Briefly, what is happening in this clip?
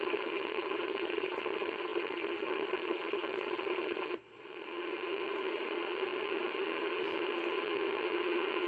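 Steady hiss of static from a Kenwood TS-2000 receiver in upper sideband on the 80-metre band. It is electrical interference from a running dishwasher, strong enough to read about S7 on the S-meter.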